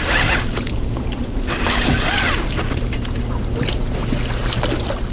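Fishing boat on the water: a steady low hum, with scattered small clicks and knocks from gear being handled.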